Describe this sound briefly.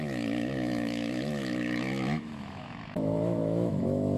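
Racing quad engines revving hard as the quads pass on a dirt motocross track, the pitch rising and falling with throttle and gear changes.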